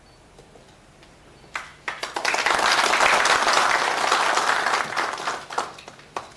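A group of people applauding: a few scattered claps about one and a half seconds in swell quickly into full applause, then thin out and stop with a few last claps near the end.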